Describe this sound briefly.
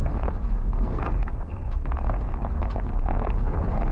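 A truck creeping down a rough, rutted dirt track, heard from inside the cab: a steady low rumble of engine and tyres with frequent knocks and rattles as it bumps along.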